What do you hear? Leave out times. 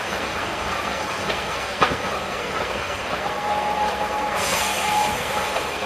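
Railway passenger coaches rolling slowly along the track.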